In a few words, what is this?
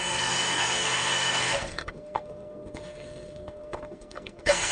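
pressure washer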